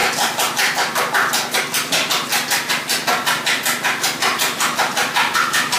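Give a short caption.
Coton de Tulear puppies playing.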